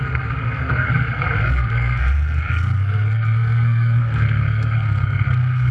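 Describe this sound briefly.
Yamaha YXZ1000R side-by-side's three-cylinder engine running as it is driven, heard from inside the cab, the revs rising and falling with the throttle.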